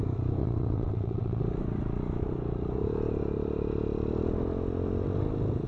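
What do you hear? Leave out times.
Motorcycle engine running while the bike is ridden along a road, its note rising and falling with the throttle a few times.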